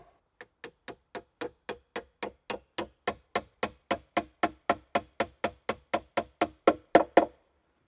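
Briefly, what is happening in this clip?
Hammering on a log bunk-bed frame.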